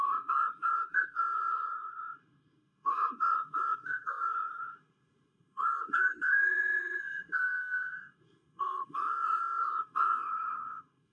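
A man whistling a tune through pursed lips in four short phrases. Each phrase is a few quick rising notes that end on a held note.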